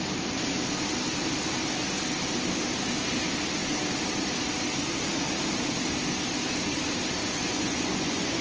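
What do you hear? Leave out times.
Steady din of palm oil mill machinery running, with the rotating drum thresher turning as it strips fruit from the bunches; an even low drone with faint steady tones.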